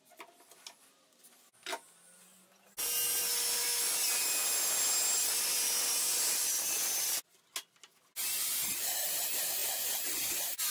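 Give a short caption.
Scattered knocks and handling noise of a wooden panel.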